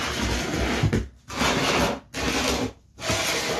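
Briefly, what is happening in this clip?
Rubbing and scraping noises close to the microphone.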